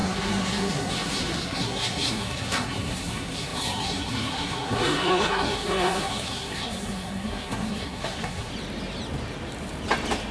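Train running with a steady hum and rumble, and a locomotive horn sounding for about a second and a half around four and a half seconds in.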